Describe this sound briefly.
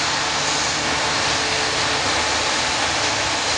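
Airbus A330-300's Rolls-Royce Trent 700 turbofans running at low power as the airliner moves slowly past at close range.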